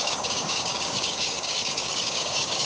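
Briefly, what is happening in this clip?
Steady chorus of chirring insects, a continuous high buzz without breaks or pauses.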